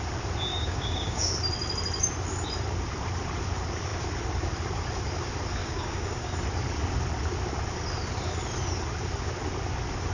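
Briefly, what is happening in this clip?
Steady rush of running water from a small stream.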